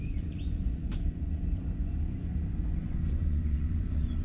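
A steady low rumble, with a few faint goose honks near the start and again near the end, and a single brief click about a second in.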